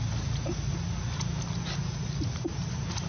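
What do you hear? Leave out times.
Steady high-pitched insect drone over a low rumble, with scattered light ticks and a few short faint blips.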